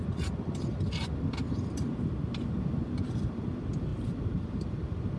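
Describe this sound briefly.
Steady low rumble.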